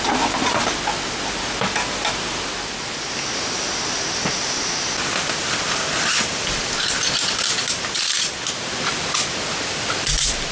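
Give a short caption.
Camping gear being handled and set out.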